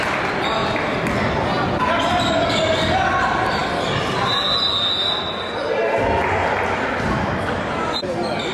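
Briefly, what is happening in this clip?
Basketball game sounds in a school gymnasium: a ball dribbled on the hardwood court, with the crowd's and players' voices echoing around the hall.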